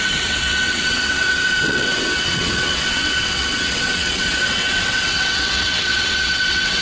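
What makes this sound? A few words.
CNC router spindle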